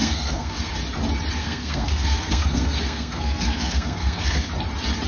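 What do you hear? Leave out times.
Kitchen tap running steadily into a stainless steel sink while dishes are rinsed under the stream.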